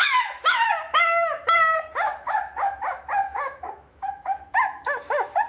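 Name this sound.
dog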